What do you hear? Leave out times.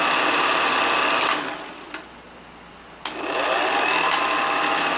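8mm film projector running with a steady mechanical whirring clatter.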